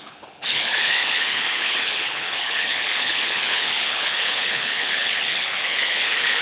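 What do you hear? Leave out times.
Pressure washer spray hissing in a series of bursts that start and stop abruptly as the trigger gun is squeezed and released.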